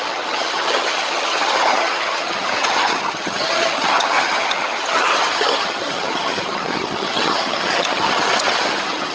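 Small sea waves washing on a sandy shore, a steady hiss that swells and eases, with wind on the microphone and a few faint ticks.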